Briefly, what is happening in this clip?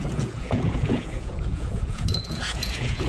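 Water lapping against a small fishing boat's hull with wind on the microphone, and scattered sharp clicks and knocks from handling a baitcasting rod and reel close by.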